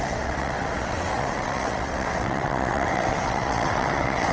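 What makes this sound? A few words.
wind noise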